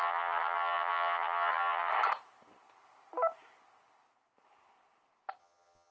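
Loud FM hiss and static from a ham repeater coming through a handheld transceiver's speaker, a voice barely showing under it, cutting off abruptly about two seconds in. A second later there is a brief pitched squawk, then a single click near the end. The noisy repeater audio is the audio problem on this net.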